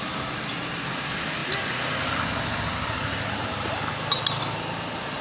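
Metal spoon and fork clinking lightly against a ceramic soup bowl a few times, over a steady background noise.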